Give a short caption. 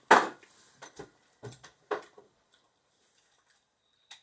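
Dishes and cutlery clinking at a meal table: a few separate clinks and knocks spread out, with quiet gaps between them.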